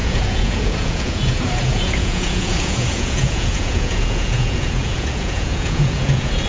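Steady street traffic noise: a constant low rumble with a hiss over it.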